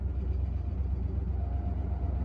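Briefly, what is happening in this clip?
Cabin running noise of a Meitetsu 3500 series electric train in motion: a steady low rumble of wheels on the rails.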